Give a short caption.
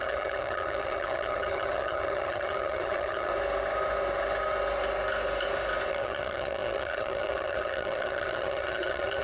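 Electric wire-stripping machine running with a steady motor whine as insulated copper wire is fed through it, with a few short, sharp ticks scattered throughout.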